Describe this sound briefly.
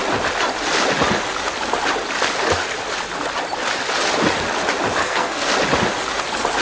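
Steady rustling and shuffling from a group of children moving about on a large sheet spread on the floor, with many small crinkles and scattered light thumps of footsteps.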